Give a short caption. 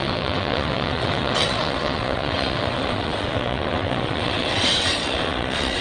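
Double-stack intermodal container train rolling past, a steady rumble of wheels on rail.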